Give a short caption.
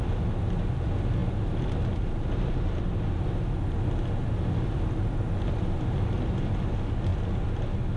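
Western Star tipper truck cruising steadily at highway speed, fully loaded, heard from inside the cab: an even, low engine and road drone that holds the same pace throughout.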